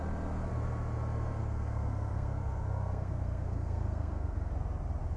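Can-Am Spyder RT's Rotax V-twin engine running steadily while the three-wheeler cruises at low road speed, with wind noise over it.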